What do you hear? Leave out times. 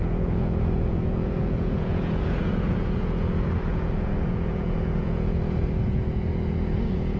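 Vehicle engine running at a steady, unchanging pitch under a constant rush of road and wind noise, as heard while travelling along a street.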